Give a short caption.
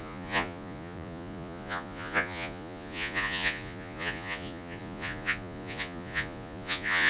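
Irregular light plastic clicks and scrapes: a small plastic spoon scraping candy dough out of a plastic Popin' Cookin' kit tray and pressing it into a round mould, with the trays knocking on the table.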